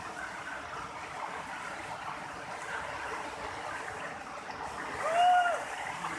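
Floodwater rushing across a submerged road in a steady, even wash of churning water. About five seconds in, a short, loud call rises and falls in pitch over it, with a fainter rising call just after.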